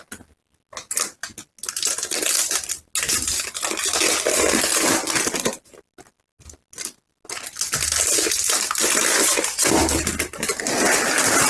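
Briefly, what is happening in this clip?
Foil trading-card packs being torn open and their wrappers crinkled, one pack after another.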